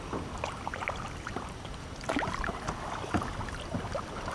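Double-bladed kayak paddle dipping into the river, with small splashes and water dripping off the blades. A sharper knock comes about two seconds in.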